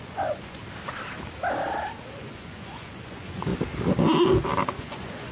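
Three-week-old Norwegian Forest Cat kitten crying while an adult cat holds and mouths it in play: two short cries, then a louder, longer cry about four seconds in.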